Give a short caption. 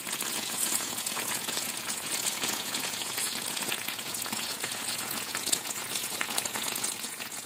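Chicken drumsticks and penne simmering in tomato juice in a lidded cast-iron skillet.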